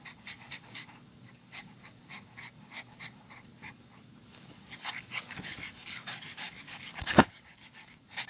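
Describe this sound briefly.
Pug puppy panting quickly in bouts, right at the microphone.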